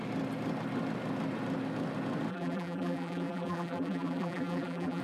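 Milling machine spindle motor running with a steady hum while a center drill cuts a starter hole into a metal bar held in the vise.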